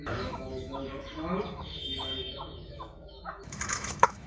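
Chickens clucking, then about three and a half seconds in a short rustling flurry topped by one sharp tap.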